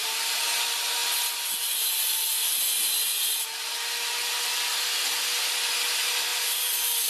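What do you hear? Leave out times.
Angle grinder cutting through steel bar stock held in a vise.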